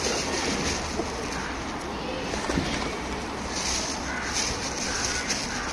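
Feral pigeons in a feeding flock cooing low, over a steady outdoor background hum.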